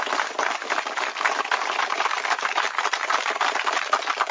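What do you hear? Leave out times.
Audience applause.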